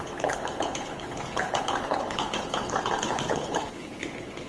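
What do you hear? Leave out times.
Close-miked ASMR trigger sounds into a condenser microphone.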